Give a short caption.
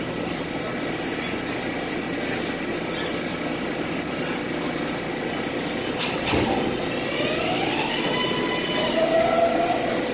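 New York City Subway R143 train humming in a station, with a few steady whining tones from its electrical equipment.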